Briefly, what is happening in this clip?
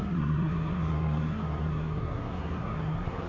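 Land Rover Discovery driving along a gravel dirt track: the engine runs steadily, its note stepping up and down with the throttle, under the rumble of tyres on loose stones.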